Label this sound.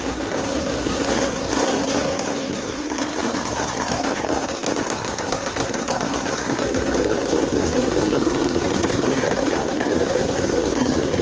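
model engine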